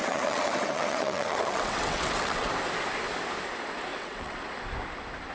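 Class 395 Javelin high-speed electric train passing at speed: a loud rush of wheel and air noise with a steady whine, fading away over the last few seconds, with one brief low thump near the end.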